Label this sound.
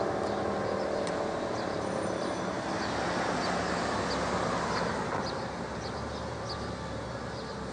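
siren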